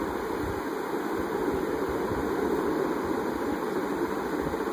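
Steady rushing background noise with no distinct events, even in level throughout.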